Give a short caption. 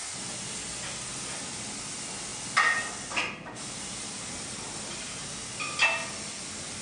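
Compressed air hissing steadily in a pneumatic lifting device's air supply after the air hose is connected.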